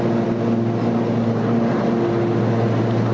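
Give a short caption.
Riding lawn mower's engine running steadily while mowing, a loud low hum with a slight waver.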